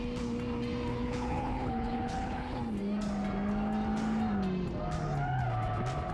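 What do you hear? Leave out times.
Turbocharged drift car's engine revving up and down in repeated swells while the car is drifted, with tyres squealing, heard from inside the cabin.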